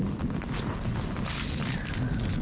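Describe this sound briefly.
Heavy rain falling on a pop-up canopy and the sodden ground, with runoff pouring off the canopy's edge.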